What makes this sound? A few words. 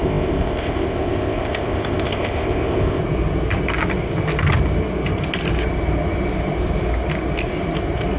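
paint tube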